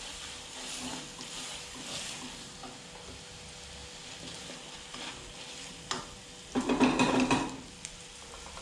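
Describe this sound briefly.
A stir-fry sizzling in a wok as it is stirred, with several loud scrapes and knocks of a utensil against the wok.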